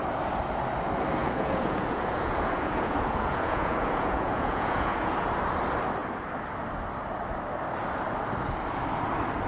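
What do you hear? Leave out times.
Motorway traffic.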